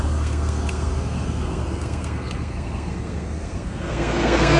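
Steady low rumble of outdoor background noise, growing louder and hissier about four seconds in.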